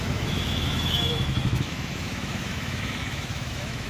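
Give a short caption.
Busy street traffic: the engines of cars, auto-rickshaws and motorcycles running.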